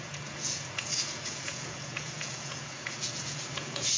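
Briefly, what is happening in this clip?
A long metal spoon stirring and scraping semolina halwa around a metal cooking pot on the stove, with frequent sharp clicks of the spoon against the pot.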